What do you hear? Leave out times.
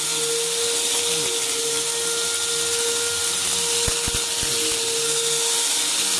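Upright vacuum cleaner running over carpet with a steady motor hum and rushing airflow, while bits of crunchy debris are sucked up in scattered sharp clicks and crackles.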